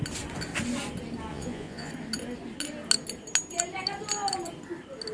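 Small metal keychain with a dangling charm jingling, in a run of light, irregular clinks and ticks.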